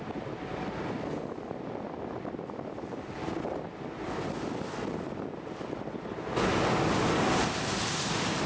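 Wind buffeting the microphone over the steady rush of water along the hull of a car ferry under way. It gets louder and brighter about six seconds in.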